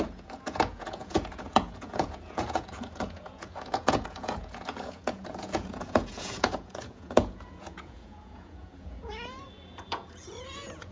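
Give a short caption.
A cat clawing at the inside wall of a cardboard box: a fast, uneven run of scratching clicks on the cardboard, with kittens meowing.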